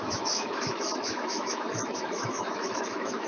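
Whiteboard being wiped clean with an eraser: quick back-and-forth rubbing strokes, about four a second, over a steady background hum.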